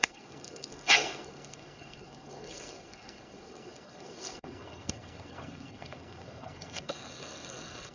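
A wet hunting dog moving on grass with a retrieved duck: short rustling, squelching sounds, the loudest a sharp hissing burst about a second in.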